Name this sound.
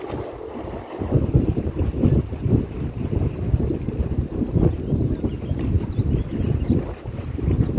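wind, waves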